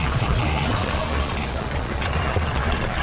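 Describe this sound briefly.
The 1902 wooden side-friction roller coaster Leap the Dips running down its first drop and through curves, its train making a steady rumbling noise on the wooden track.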